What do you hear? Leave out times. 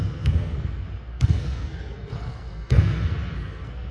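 A basketball dribbled and bouncing on a hardwood gym floor.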